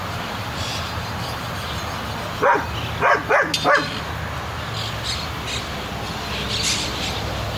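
Dog barking four times in quick succession about two seconds in.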